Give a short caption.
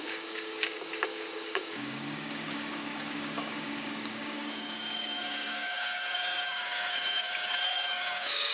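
Rotary tool with a small cutting disc cutting lines into a copper fitting.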